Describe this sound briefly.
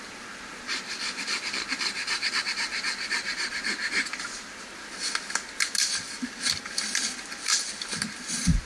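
A small hand saw rasps through a dead branch in three runs of quick, even strokes.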